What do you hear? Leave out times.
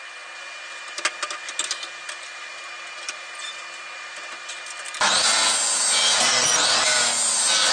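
Abrasive chop saw cutting through steel tube.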